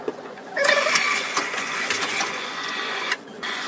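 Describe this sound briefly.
Tubular roller-shutter motor (10 Nm) running and winding the shutter slats up and down, with a steady mechanical run and the slats rattling.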